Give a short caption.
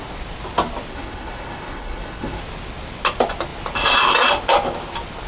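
Plastic air filter cover of a lawn mower engine being pressed and clicked back into place.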